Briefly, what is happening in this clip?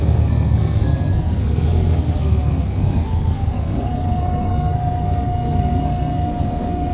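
Inside a MAN 18.220LF single-deck bus.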